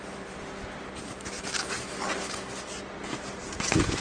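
Cardboard shipping box being opened by hand, its flaps scraping and rustling faintly. About three and a half seconds in, louder, steady crinkling and rustling of packaging starts as the contents are handled.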